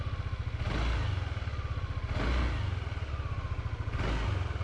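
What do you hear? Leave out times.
Yamaha NVX 155 scooter's single-cylinder four-stroke engine running and revved in about six short throttle blips, each rising and dropping back to idle. It runs well on a freshly fitted spark plug and plug cap, put in to cure hard starting and a ticking current leak.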